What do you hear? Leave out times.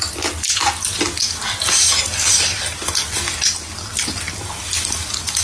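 Close-miked eating: wooden chopsticks click and scrape against a ceramic plate many times at an uneven pace, along with short mouth sounds of food being taken off the plate.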